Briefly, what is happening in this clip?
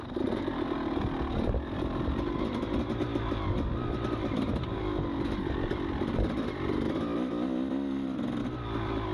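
Yamaha dirt bike engine ridden slowly through tight woods, its pitch rising and falling over and over as the throttle is worked on and off, heard from a camera on the rider's helmet chin. A few sharp knocks stand out.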